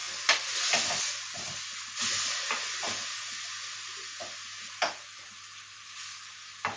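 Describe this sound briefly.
Food sizzling as it is stir-fried in a steel wok, with frequent sharp clicks and scrapes of a wooden spatula against the pan.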